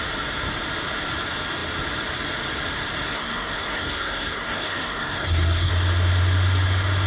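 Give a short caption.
Pushback of an Airbus A350-900: a steady jet-engine hiss and whine, mixed with the pushback tractor's engine running.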